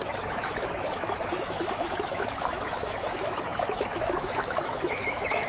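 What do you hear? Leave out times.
Water trickling and pouring steadily from a bamboo fountain spout.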